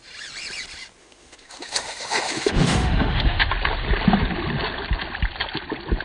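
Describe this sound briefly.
Slowed-down water splashing and sloshing as a fish thrashes at the surface on a lure, the splashes coming thick and irregular and sounding dull with the top cut off.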